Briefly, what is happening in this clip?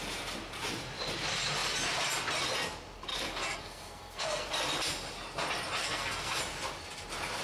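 Freight cars rolling past on steel wheels: a steady rumble and clatter over the rails, swelling loud several times.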